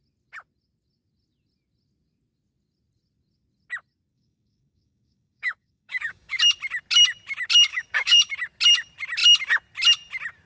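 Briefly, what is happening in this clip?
Grey francolins calling: a few short single calls.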